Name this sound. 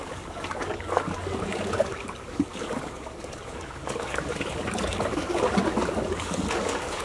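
sea waves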